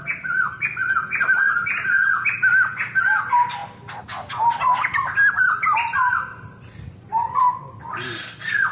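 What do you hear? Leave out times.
White-crested laughingthrush calling.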